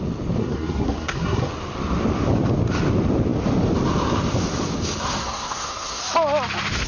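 Wind buffeting a camera microphone on a moving e-bike, with tyre rumble from the paved path. There is a sharp click about a second in, and a brief wavering tone near the end.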